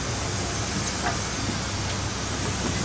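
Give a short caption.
Steady airliner cabin noise heard from inside an Airbus: an even rushing hiss over a low hum.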